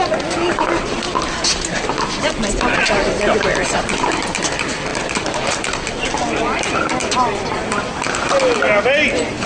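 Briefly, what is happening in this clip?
Murmur of voices talking, with scattered sharp pops of pickleball paddles hitting plastic balls on neighbouring courts.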